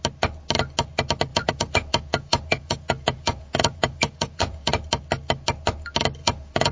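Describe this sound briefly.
Wooden drumsticks playing a rudimental snare-drum solo on a rubber practice pad: fast, crisp taps with louder accented strokes.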